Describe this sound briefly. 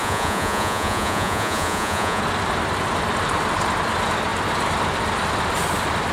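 Engines of a line of antique fire trucks running steadily at idle.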